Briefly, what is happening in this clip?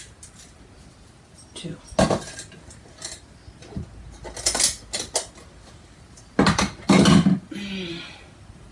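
Metal spoon clinking and scraping against a glass jar as salt is measured out.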